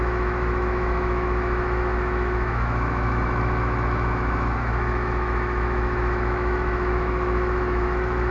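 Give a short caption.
Zetor Proxima 65 tractor's four-cylinder diesel engine running steadily, with a constant droning tone and no change in speed.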